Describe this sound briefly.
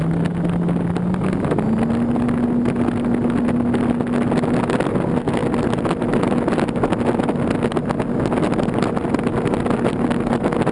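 Wind rushing over a GoPro mounted on a Parkzone Radian Pro electric powered glider, with the motor and propeller humming in a steady tone.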